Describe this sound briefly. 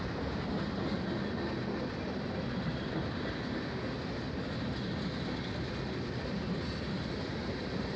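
Freight train cars (covered hoppers, a tank car, boxcars) rolling past, a loud steady rumble of steel wheels on the rails with repeated clacking.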